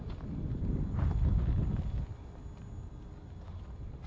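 Footsteps on pavement with a low rumble, loudest between about one and two seconds in.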